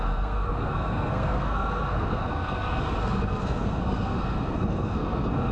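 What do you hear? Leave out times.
Engine of a tow-behind high-pressure sewer jetter running steadily at constant speed.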